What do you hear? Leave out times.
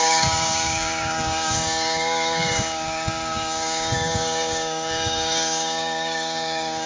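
Backpack brush cutter's small petrol engine running steadily while its paddle-wheel weeder head turns through wet, muddy soil.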